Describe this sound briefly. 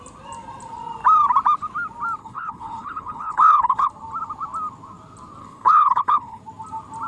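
Zebra dove (perkutut) singing.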